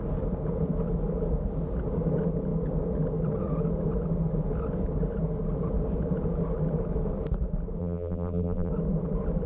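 Wind rushing over a bicycle-mounted camera's microphone while riding, a steady low rumble, with one faint click near the end.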